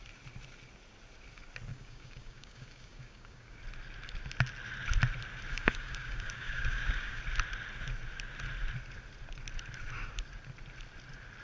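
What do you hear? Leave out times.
Mountain bike descending a rough dirt trail: the bike rattling and clattering with many sharp knocks over rocks and roots, under rumbling wind on the microphone.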